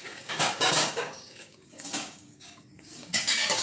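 Metal spoon scraping and scooping cooked rice against the sides of a stainless steel pan, in irregular bursts of mixing strokes.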